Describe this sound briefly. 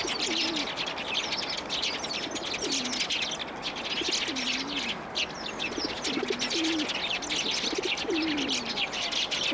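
Eurasian tree sparrows chirping continuously in a dense twittering chorus, with short lower-pitched calls sounding now and then underneath.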